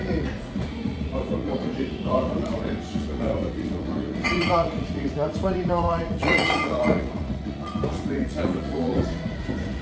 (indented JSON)
{
  "title": "Ventnor, Isle of Wight, UK - British bar sounds (John L Armstrong)",
  "date": "2014-05-05 13:00:00",
  "description": "Ventnor restaurant bar during local arts festival, customers chatting, ordering drinks and food. Waiters carrying food to dining tables.",
  "latitude": "50.59",
  "longitude": "-1.21",
  "altitude": "15",
  "timezone": "Europe/London"
}